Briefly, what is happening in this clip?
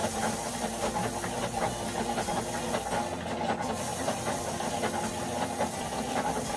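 Foot-pedal rice thresher running: its wire-toothed drum spinning with a steady, noisy whir as rice sheaves are held against it to strip the grain.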